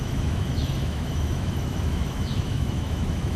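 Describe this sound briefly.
Outdoor background: a low steady rumble.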